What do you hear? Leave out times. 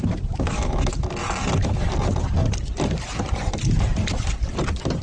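Gusty wind buffeting the microphone, with waves washing against a small fishing boat on a rough sea; the level rises and falls unevenly with scattered knocks.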